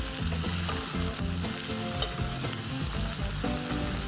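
Chopped onions, carrots, red pepper and tomatoes sizzling in ghee in a pot, stirred with a wooden spoon that gives small knocks against the pan.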